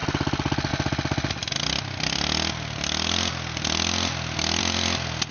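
Small Mitsubishi go-kart engine running at an even putter, then revved four times by hand at the throttle linkage, each rev rising and falling. A sharp pop near the end is a backfire, after which the engine drops back.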